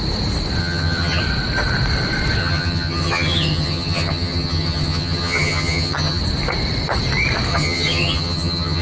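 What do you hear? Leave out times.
Piaggio Liberty 150 scooter's single-cylinder engine idling.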